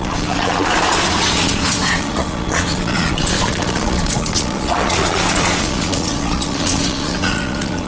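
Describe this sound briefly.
Water splashing and trickling around a pug as it swims and comes out of a swimming pool onto the deck.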